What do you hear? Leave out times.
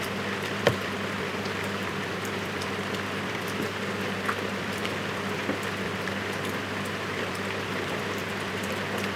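Heavy rain falling steadily, a dense even hiss, with a handful of louder single drop hits close by. A faint steady low hum runs underneath.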